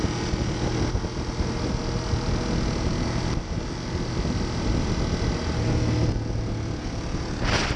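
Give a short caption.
Ducati Monster 821's L-twin engine running at road speed, its pitch slowly rising and falling with the throttle through the bends, under a heavy rush of wind on the microphone.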